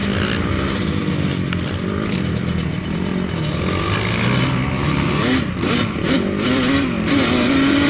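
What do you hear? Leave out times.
Racing ATV's engine heard from the rider's helmet camera, revving up and down with the throttle over a rough dirt track, its pitch rising and falling continually, with wind rush on the microphone and occasional clattering knocks.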